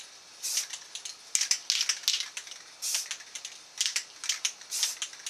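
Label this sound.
spray paint can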